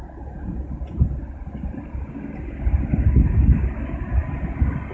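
Wind buffeting an outdoor handheld microphone: an uneven low rumble that rises and falls, swelling somewhat after the midpoint.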